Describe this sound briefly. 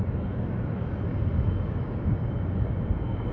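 A large oil products tanker passes close by with a steady, low machinery rumble.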